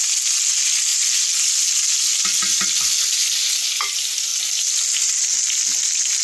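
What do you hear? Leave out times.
Ribeye steak sizzling in melted butter in a cast-iron skillet: a steady frying hiss, with a few light clicks of a utensil against the pan while the butter is spooned over the steak.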